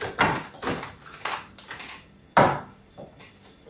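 Bottles and jars being handled on a refrigerator's door shelves: a few soft knocks and rustles, with one sharper knock about two and a half seconds in.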